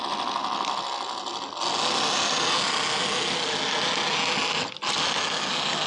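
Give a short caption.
HO-scale model freight train running past on the layout's track: a steady whirring running noise of the small locomotive motor and wheels on the rails.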